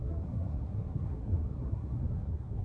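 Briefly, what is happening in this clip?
A steady low rumble with no separate events, its energy mostly deep.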